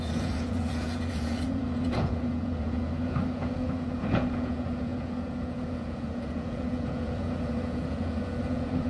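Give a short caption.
Hyundai crawler excavator's diesel engine running steadily under digging load, with the steel bucket scraping and knocking against rocky soil.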